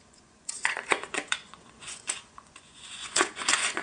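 Plastic screw cap being turned onto the threaded 40 mm neck of a gas mask filter canister: a run of quick plastic clicks and scrapes, starting just under a second in and thickest near the end.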